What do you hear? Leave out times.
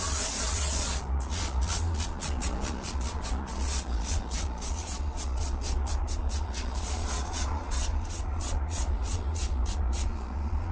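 A hand brushing coarse sand across a paper card. It starts as a continuous hissing sweep.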